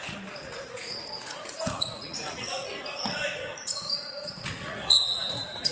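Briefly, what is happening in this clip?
Basketball game in a gymnasium: the ball bouncing on the hardwood court, a few short high squeaks of sneakers, and players and spectators calling out indistinctly, all echoing in the large hall.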